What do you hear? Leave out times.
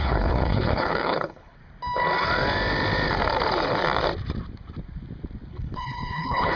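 RC floatplane's motor throttled up in short bursts with quiet gaps.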